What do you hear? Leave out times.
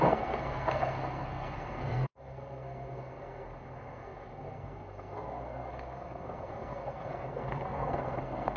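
Off-road vehicle engines running at low speed as they creep down a steep dirt slope.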